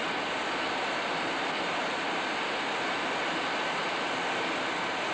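Cockpit noise inside a Tornado GR1 jet: a loud, steady rush of engine and airflow noise with a thin, steady high whine over it.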